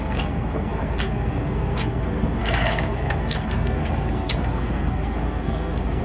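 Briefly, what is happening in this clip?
A woman drinking from a stainless steel tumbler: faint mouth clicks and swallows over a steady low hum.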